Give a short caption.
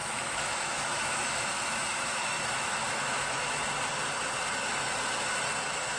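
Boeing 737-800's CFM56-7B turbofan engines at takeoff thrust: a steady jet roar with a faint high whine, holding level as the jet rolls down the runway and climbs away.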